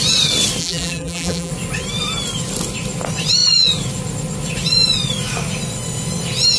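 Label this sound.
kitten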